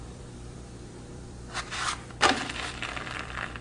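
A flour tortilla being flipped on a hot comal: a short scrape, then a sharp slap about halfway through as it lands, followed by light crackling as it cooks on the hot griddle.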